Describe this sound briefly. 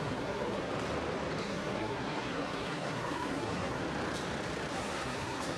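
Go-kart engines running on an indoor track as karts lap past, a loud steady mechanical din with no single pass standing out, inside a large karting hall.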